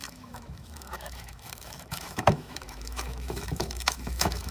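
Hands handling a cardboard box and pulling the tear strip on a product box's paper wrapping: scattered clicks, crinkles and light tearing, the sharpest click about halfway through. A low steady rumble runs underneath, stronger from about three seconds in.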